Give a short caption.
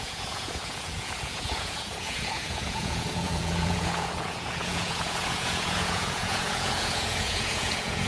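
Auto rickshaw (tuk-tuk) engine running steadily as it drives, heard from inside its open cabin, with its pitch shifting now and then and road noise over it.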